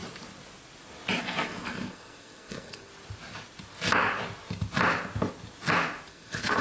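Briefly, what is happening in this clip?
Chef's knife chopping vegetables on a wooden cutting board, each stroke a sharp knock of the blade on the wood.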